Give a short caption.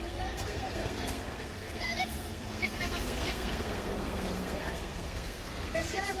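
Busy street crowd: many voices talking over one another, with a steady low rumble underneath throughout.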